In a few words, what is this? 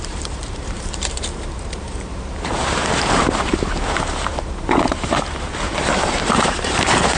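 knife scraping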